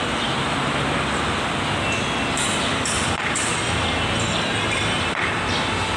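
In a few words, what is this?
wrench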